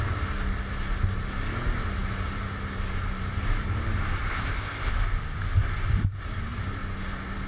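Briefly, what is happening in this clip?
Jet ski running at speed, its engine note wavering up and down, over rushing water and wind buffeting the microphone. A few sharp thumps cut through.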